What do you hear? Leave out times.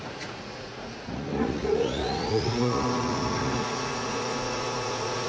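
Haas VF-0 CNC vertical machining centre running a test program.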